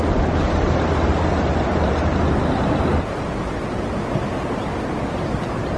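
Steady outdoor background noise with a low rumble that stops suddenly about two and a half seconds in, leaving a quieter, even hiss.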